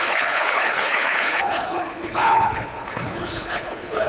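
Crowd noise in a packed basketball gym, cut off abruptly about one and a half seconds in. Court sound follows: players shouting and a basketball being dribbled on the hardwood floor.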